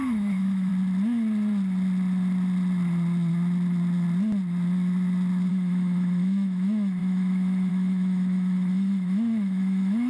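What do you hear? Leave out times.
The HSP Warhead 1/10 nitro buggy's VX-18 .18 two-stroke glow engine, running on 10% nitro fuel and heard from on board. It runs loud and steady and revs up and down with the throttle.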